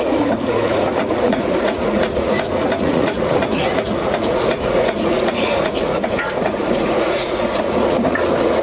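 Wooden spoon scraping and knocking against a cast-iron pot as thick, stiff polenta is stirred hard, a dense run of small knocks and rubbing.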